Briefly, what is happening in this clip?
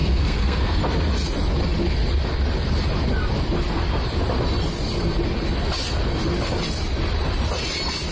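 Covered hopper freight cars rolling past: a loud, steady rumble of steel wheels on rail, with irregular clicks.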